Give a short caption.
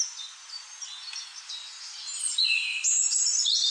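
Birds chirping and singing in bursts of quick trills and short glides.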